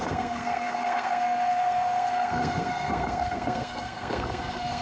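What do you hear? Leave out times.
Open-sided tuk-tuk riding along a road: a steady high whine runs throughout over rushing road and wind noise.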